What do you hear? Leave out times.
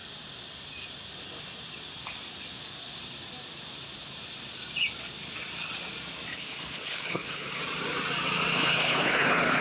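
A motor vehicle passing by.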